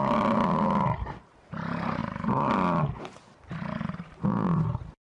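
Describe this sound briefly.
Bison bellowing.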